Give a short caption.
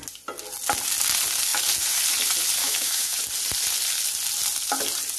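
Chana dal and urad dal sizzling in hot oil with mustard seeds in a non-stick pan.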